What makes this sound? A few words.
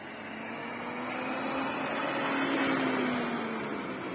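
truck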